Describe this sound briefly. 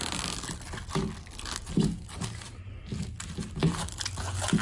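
Plastic cling film being pulled off its roll, stretched and pressed around the rim of a steel mixing bowl: irregular crinkling and crackling, with a few dull knocks.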